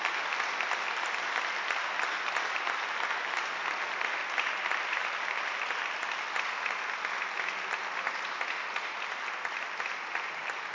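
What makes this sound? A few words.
audience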